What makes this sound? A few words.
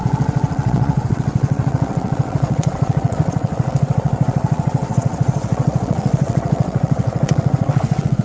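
boat motor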